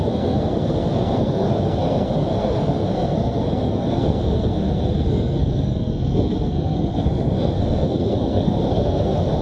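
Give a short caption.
Steady loud rumble inside a Honda Civic FD2 Type R driven at speed: road, wind and engine noise blended into one dull roar, with no distinct engine note.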